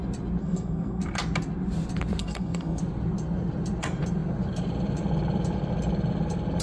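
Spring-driven turntable of a Victrola Credenza gramophone spinning a shellac 78 rpm record, with a steady low hum, light regular ticking and two sharp clicks. Near the end the reproducer's needle is set onto the record and the hiss of the record's surface noise begins.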